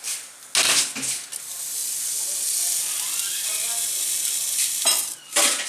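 A sharp clank, then a steady sizzle from the smoking, burnt contents of a foil-lined toaster-oven tray. Metal tongs clatter several times as the charred toast is lifted out, with a louder rush of noise near the end.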